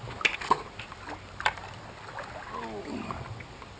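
A few sharp knocks from a landing net and fishing gear being handled in a boat as a fish is netted and brought aboard, over a steady low hum, with a short voiced exclamation later on.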